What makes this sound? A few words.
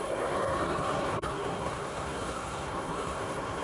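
wood lathe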